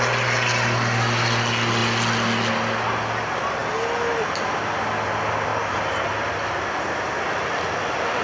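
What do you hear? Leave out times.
A distant engine drone over steady outdoor background noise.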